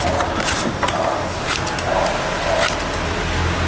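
Small, freshly sharpened scissors snipping into a paper card: a few short, crisp snips about a second apart, over a low steady hum.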